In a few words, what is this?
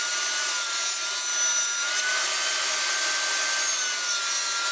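table saw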